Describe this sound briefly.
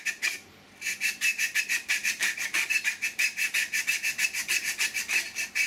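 Abrasive cloth held against a spinning turned wooden tulip, probably camphor laurel, on a small lathe. The saw-cut petals strike the cloth in a fast ticking rasp.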